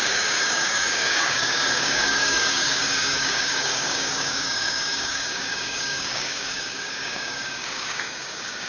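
Helicopter flying overhead: a steady high-pitched whine that gets a little quieter over the last few seconds as it moves off.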